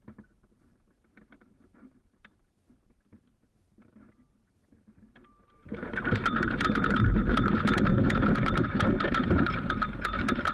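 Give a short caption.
Wind rushing over the microphone of a camera mounted on a hang glider's wing as it launches and flies.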